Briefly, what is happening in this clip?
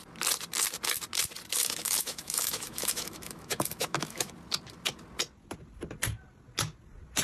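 Slime being pressed, kneaded and stretched by hand, making a run of sharp clicking pops.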